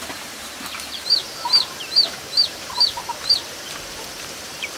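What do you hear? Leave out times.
Chickens.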